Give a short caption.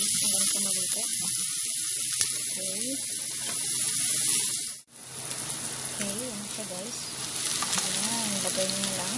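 Chopped onion sizzling steadily in hot oil in a frying pan, stirred now and then with a spatula.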